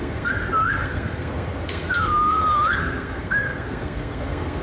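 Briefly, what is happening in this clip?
Caged Indian ringneck parakeet making soft whistles and chirps.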